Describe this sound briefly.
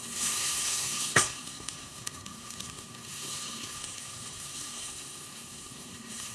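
Thick rib steak sizzling on the grill plate of a folding Firebox camp stove over hot coals: a steady hiss broken by scattered sharp pops and ticks.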